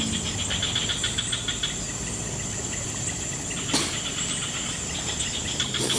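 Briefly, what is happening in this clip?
Insects droning outdoors: a steady high-pitched whine runs throughout.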